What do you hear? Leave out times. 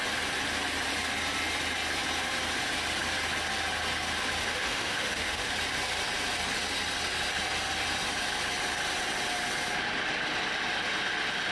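Homemade band sawmill running steadily, its band blade sawing lengthwise through a teak log.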